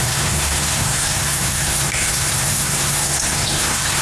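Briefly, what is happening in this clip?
Bread-and-semolina dough fingers deep-frying in hot oil in a pan.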